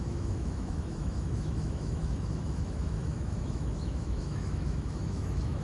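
Steady low outdoor background rumble with a few faint high chirps.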